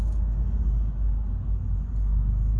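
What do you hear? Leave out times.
A car driving through city streets: a steady low rumble of engine and road noise.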